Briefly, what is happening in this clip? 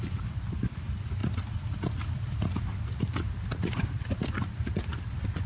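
Hoofbeats of a horse cantering on a dirt arena, a repeated thudding of hooves over a steady low rumble.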